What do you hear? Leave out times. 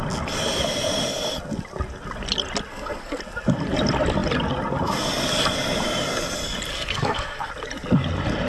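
Scuba diver breathing through a regulator underwater, in a slow, even cycle. Each inhale is a high hiss and each exhale a low gurgling rumble of bubbles.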